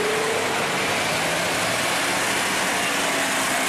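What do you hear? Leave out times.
Vintage tractor engines running at low speed as the tractors drive past one after another in a parade.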